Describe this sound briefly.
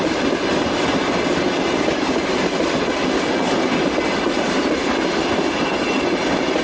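Freight wagons rolling past on a curve: a steady rumble of steel wheels on rail.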